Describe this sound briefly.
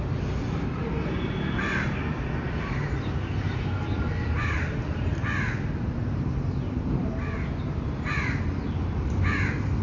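Crows cawing over and over at irregular intervals, about a dozen short calls, over a steady low rumble.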